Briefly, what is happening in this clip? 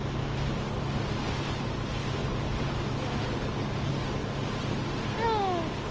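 Motorboat under way: a steady engine hum under the rush of wind on the microphone and water along the hull.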